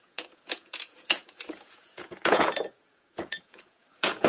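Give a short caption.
Metal parts and hand tools clinking and knocking in a run of short, irregular clicks while gears are handled on the opened gearbox of a Minarelli AM6 two-stroke engine.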